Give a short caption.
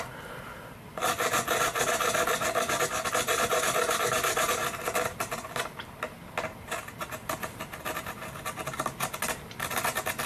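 Small file rasping back and forth on carbon composite around a wiring connector, in several bursts of quick strokes with short pauses.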